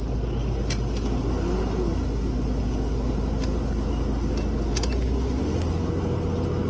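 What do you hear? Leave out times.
A fishing boat's engine running with a steady low rumble.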